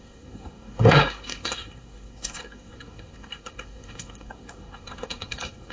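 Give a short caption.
Small screwdriver driving the mounting screws into a 2.5-inch SSD's metal hard-drive caddy: an irregular run of small clicks and light scrapes.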